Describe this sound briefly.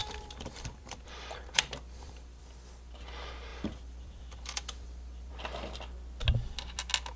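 Reassembling a laptop: many clicks and taps as the plastic bottom case is pressed and snapped into place, and small screws and parts handled.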